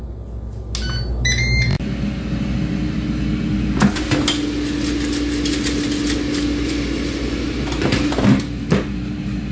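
Ninja air fryer beeping a few times as it is set running again, then its fan running with a steady hum; a few sharp clicks from handling it.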